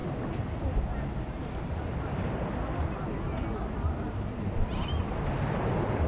Ambient sounds of sea and people and amusements at Herne Bay, Kent, UK in the last week of July 2021. Things were probably a little quieter than usual because of coronavirus even if the official lockdown ended a week or so earlier.
ambient, field-recording, Herne-Bay, Kent, seaside